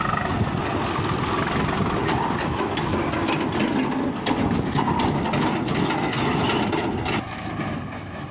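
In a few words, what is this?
tractor engine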